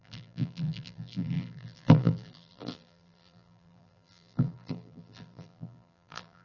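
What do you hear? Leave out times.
Handling noise from a Makita cordless impact driver being reassembled: irregular clicks, taps and scrapes of its plastic housing and parts, with a few sharper knocks.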